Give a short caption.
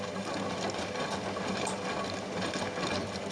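Front-loading washing machine drum turning during a wash, tumbling a soaked plush toy through soapy water: a steady motor hum with irregular sloshing and splashing.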